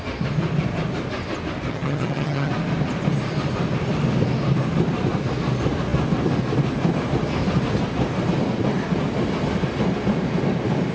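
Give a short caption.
Trains passing through a station.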